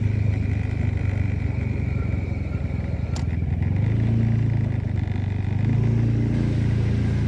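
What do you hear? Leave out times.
Motorcycle engine running as the bike rides along.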